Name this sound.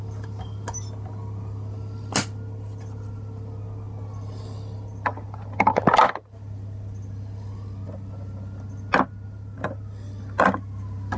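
clicks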